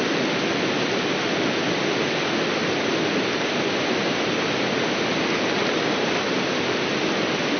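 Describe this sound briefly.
Steady rushing of flowing water from a nearby stream.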